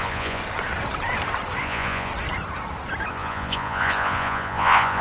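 A flock of flamingos honking, a steady din of many calls that grows louder about three and a half seconds in.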